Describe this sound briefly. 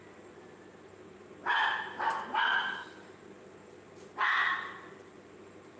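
A dog barking: a quick run of three barks.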